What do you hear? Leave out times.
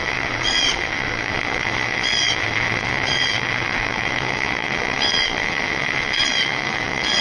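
A mountain bike rolling over a dirt and grass trail, a faint steady rolling noise throughout.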